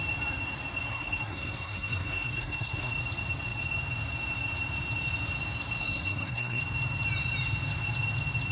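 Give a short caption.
Outdoor ambience: insects keep up two steady high-pitched tones and a fast, even ticking over a low rumble.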